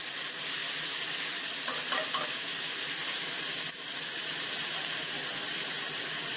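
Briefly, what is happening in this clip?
Ground pork, garlic and snap beans sizzling in hot oil in a frying pan, a steady hiss of frying, with a few brief light knocks along the way.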